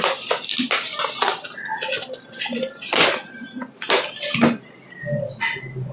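A folded paper instruction leaflet being opened out and handled: a string of irregular paper crackles and rustles, with two sharper crackles near the middle.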